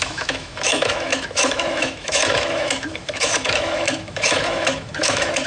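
A rotary telephone being dialed: the dial is wound and whirs back with a burst of clicks, one digit after another, about once a second.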